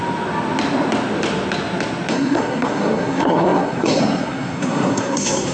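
Irregular light taps and clicks of metal motorcycle handlebar parts being handled and knocked on a worktable during assembly, about a dozen in all, with two louder knocks a little past halfway.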